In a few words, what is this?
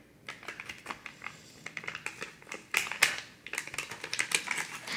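plastic bag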